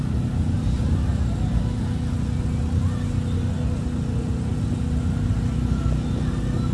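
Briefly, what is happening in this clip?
Cars' engines and exhausts running as they drive past one after another, a steady low rumble with no hard revving.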